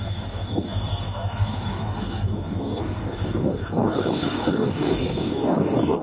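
Indian Railways diesel locomotive hauling a goods train past at slow speed: a steady engine drone with steel wheels rumbling on the rails and a thin high squeal over it. The sound gets a little louder about three and a half seconds in as the wagons and brake van roll by, then cuts off abruptly just before the end.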